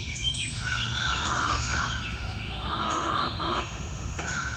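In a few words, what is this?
wild turkey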